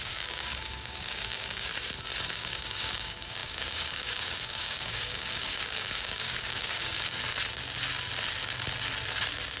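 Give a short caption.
Stick-welding arc burning steadily and unbroken as a coated electrode runs a bead along steel plate, powered by a Volt 200 A 2-in-1 TIG/stick inverter welder.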